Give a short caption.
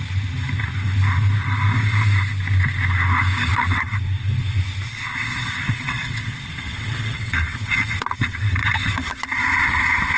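Wind buffeting the microphone in a low, gusty rumble over rushing water as a sailboat sails hard in strong wind, with a few sharp knocks.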